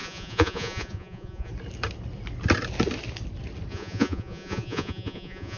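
A handful of faint, sharp clicks and taps scattered through, over a low steady background.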